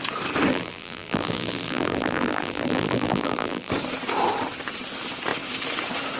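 Dense, irregular crackling and snapping of dry leaves, twigs and gravel on a trail, getting louder about one and a half seconds in.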